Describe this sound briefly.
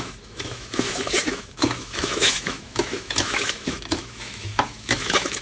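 Slime being squeezed, pressed and kneaded by hand, giving dense, fast crackling and popping.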